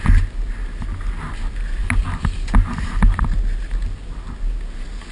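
Skis ploughing through deep powder snow: a steady low rumble broken by irregular knocks and thuds as the skis push and bounce through the snow.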